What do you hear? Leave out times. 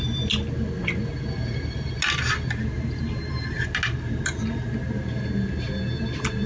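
Knife and fork clinking and scraping on a ceramic plate while cutting grilled squid, with chewing in between. Scattered sharp clicks of cutlery on the plate, a few much louder than the rest.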